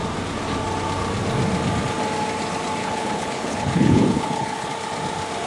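2007 Ford Focus SE's 2.0-litre Zetec four-cylinder engine idling steadily, with a brief voice-like sound about three and a half seconds in.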